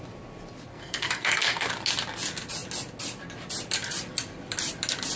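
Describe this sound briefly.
Aerosol spray paint can hissing in a series of short bursts.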